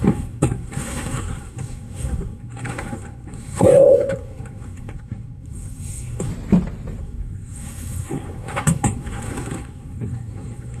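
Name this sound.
rope strands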